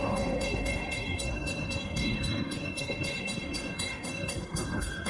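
Freight train rolling through a level crossing, its rumble falling away as it passes, while the crossing bell rings with rapid, steady strikes.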